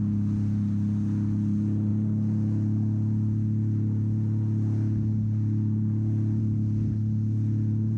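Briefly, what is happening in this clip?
Jet ski engine running steadily at speed.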